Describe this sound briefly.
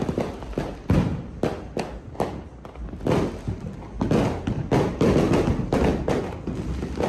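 Firecrackers and fireworks going off: a string of sharp bangs at irregular intervals.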